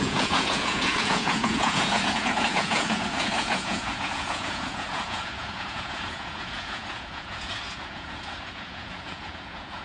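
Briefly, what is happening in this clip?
Diesel-hauled passenger train running through a station at speed.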